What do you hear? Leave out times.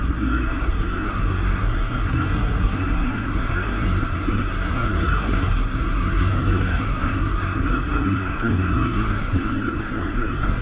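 Baja SAE off-road car's Briggs & Stratton single-cylinder engine revving up and down under changing throttle, with a steady high whine alongside.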